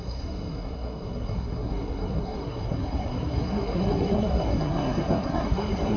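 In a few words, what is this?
light rail train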